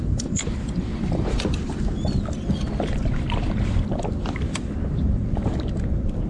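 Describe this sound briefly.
Deck ambience on a small fishing boat.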